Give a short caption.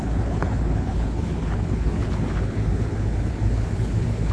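Steady low hum and rumble of the city's background noise, with a few faint ticks.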